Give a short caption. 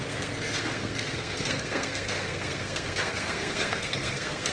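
Aquarium aeration: bubbles from an air stone rising and popping, a steady crackle of irregular small clicks over a low, steady hum.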